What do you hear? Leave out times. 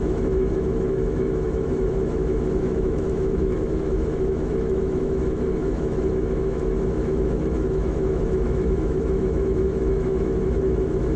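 Bombardier Q400's Pratt & Whitney PW150A turboprop and propeller droning loudly and steadily, heard from inside the cabin while the aircraft taxis.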